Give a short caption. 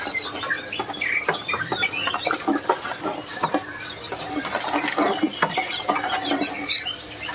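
Many caged songbirds chirping and calling over one another, with frequent sharp clicks and rustles of birds moving about in their cages.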